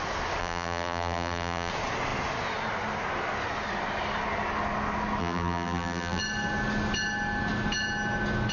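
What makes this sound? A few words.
locomotive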